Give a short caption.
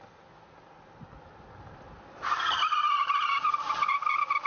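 Hyundai Stellar climbing a very steep street under load from a standing start.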